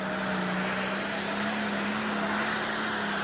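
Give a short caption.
Turbocharged diesel engine of a pulling tractor running flat out under load while it drags a weight-transfer sled.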